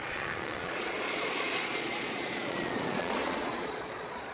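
Jet airliner's engines passing low overhead on landing approach: a steady rushing noise with a whine that falls in pitch as it goes by. It is loudest about three seconds in, then fades.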